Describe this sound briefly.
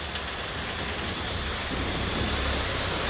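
Diesel multiple unit train running past on the track.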